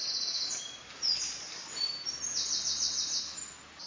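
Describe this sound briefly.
A small songbird singing.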